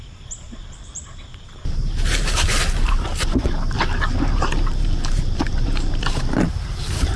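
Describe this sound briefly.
Rustling and handling noise from a handheld camera jostled among dogs on grass.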